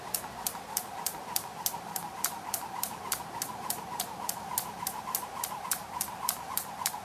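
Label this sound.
skipping rope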